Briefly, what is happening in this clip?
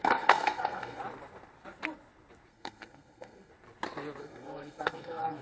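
Indistinct voices talking on a frontenis court, with a few sharp knocks of the ball off racket and wall.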